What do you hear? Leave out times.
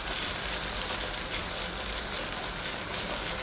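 Chop suey vegetables and chicken liver simmering in a thickened sauce in a pan: a steady sizzling hiss.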